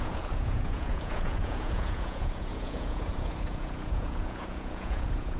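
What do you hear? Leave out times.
Wind buffeting the microphone over the wash of small waves breaking against the jetty's rocks.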